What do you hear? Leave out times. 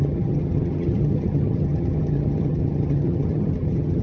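Airliner engine and airflow noise in flight after takeoff: a steady low rumble with a faint thin tone above it.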